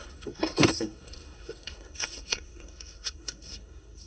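Handling noises in a small fishing boat: a sharp knock about a second in, then a few brief light clicks and rattles.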